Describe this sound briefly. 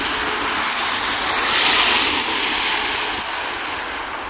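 Twin jet engines of an Airbus A320neo-family airliner on low approach, gear down. A steady whine slides slightly lower in pitch.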